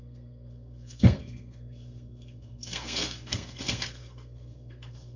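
Plastic drink-mix canisters being handled at an aluminium stockpot. There is one sharp knock a little under one and a half seconds in, and about a second of scraping and rustling near the middle, over a steady low hum.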